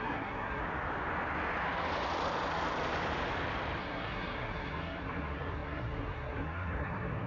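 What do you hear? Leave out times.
Jet engines of a taxiing Thai Airways Boeing 787-8 Dreamliner.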